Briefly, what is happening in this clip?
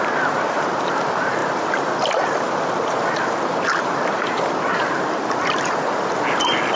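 Waterfowl calling over a steady wash of water: short calls scattered throughout.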